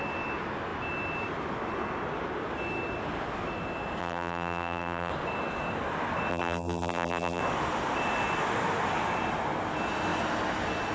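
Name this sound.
jet engine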